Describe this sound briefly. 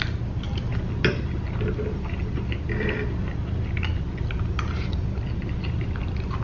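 Close-miked chewing of a soft, cheesy taco lasagna, with wet mouth sounds.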